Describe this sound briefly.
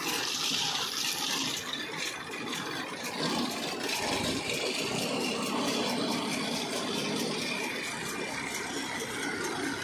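Massey Ferguson tractor running with a Bharat Baler 1050 round baler hitched behind it.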